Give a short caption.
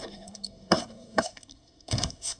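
Scattered light clicks and knocks of hand work on hardware.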